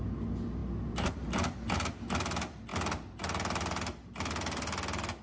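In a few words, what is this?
cordless driver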